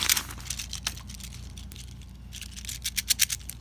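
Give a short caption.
Paper sheets rustling and crinkling under sliding hands.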